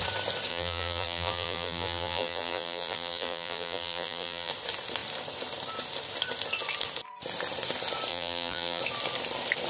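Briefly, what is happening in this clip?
Batter-coated perch frying in hot oil: a steady sizzle with dense fine crackling, starting suddenly as the fish goes into the oil.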